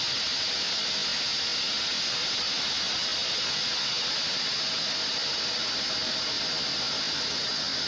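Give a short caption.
Sawmill band saw running and cutting through a squared mahogany timber: a loud, steady, hissing machine noise with a high edge.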